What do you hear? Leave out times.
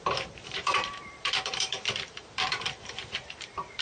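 Socket ratchet clicking and steel tools clinking in irregular runs of sharp clicks as the engine's cylinder head bolts are undone.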